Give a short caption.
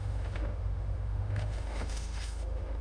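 Small clicks, scrapes and rag rustling as an engine's oil dipstick is handled and wiped clean.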